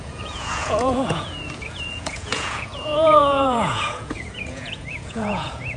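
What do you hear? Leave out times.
Skateboard wheels rolling across a concrete bowl.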